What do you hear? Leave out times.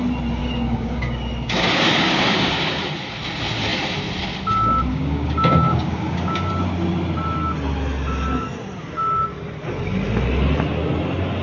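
Wheel loader's diesel engine running under load as it tips a bucket of crushed ballast stone into a railway hopper wagon.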